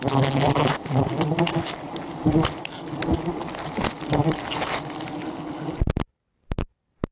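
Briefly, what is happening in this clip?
A swarm of wild honeybees buzzing thickly around an opened comb, with close knocks and clicks from the comb being handled.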